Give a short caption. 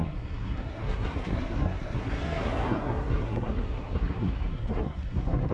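Wind buffeting the microphone of a camera riding on a moving bicycle: a steady low rumble, with frequent small knocks and rattles from the bike on the road.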